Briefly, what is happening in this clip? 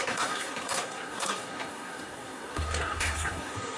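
A spatula stirring a thick chicken-and-cashew mixture in a steel frying pan over a low sizzle, with several sharp knocks of the spatula and utensils against the metal pan.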